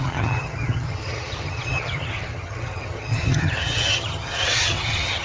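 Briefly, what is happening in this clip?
Birds calling outdoors.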